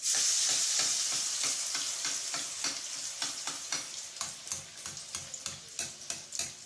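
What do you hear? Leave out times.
Hot oil sizzling around rghaif (Moroccan layered flatbreads) in a frying pan.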